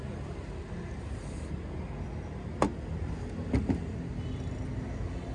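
Steady low rumble of vehicles, with a sharp knock about two and a half seconds in and a heavier double thud about a second later.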